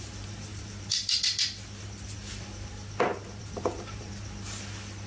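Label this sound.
clay pots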